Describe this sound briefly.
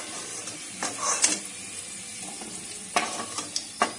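Masala-coated chicken pieces deep-frying in oil in a metal wok: a steady sizzle, with a spatula scraping and knocking against the wok as the pieces are turned and lifted out.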